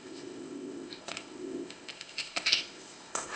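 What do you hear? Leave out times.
Light plastic clicks and taps from handling a transforming robot action figure and a translucent replacement canopy piece held against its chest: scattered clicks in small clusters.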